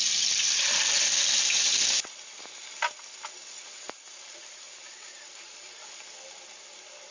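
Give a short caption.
Hilsa steaks frying in hot soybean oil in a nonstick pan.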